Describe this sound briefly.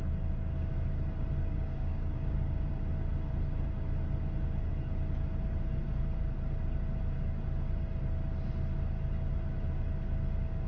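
Truck's diesel engine idling steadily, a constant low drone with a thin steady tone above it.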